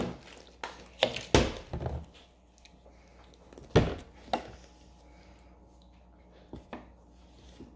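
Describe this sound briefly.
Partly filled plastic water bottle being flipped and thudding onto a wooden tabletop.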